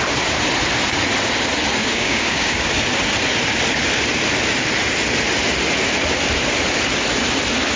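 Steady rushing of a mountain valley stream, an even hiss with no breaks.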